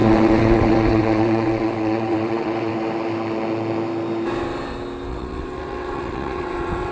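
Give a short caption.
Align T-Rex 500E electric RC helicopter flying: a steady whine from its electric motor and rotor blades.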